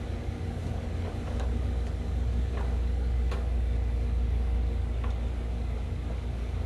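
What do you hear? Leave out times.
Steady low machine hum.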